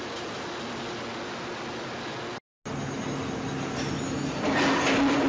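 Steady industrial machinery noise in an aluminium melting plant. It drops out for a moment about two and a half seconds in, then comes back as a machine hum with several steady tones that grows louder near the end.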